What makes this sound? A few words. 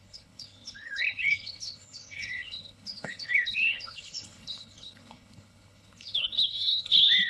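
songbird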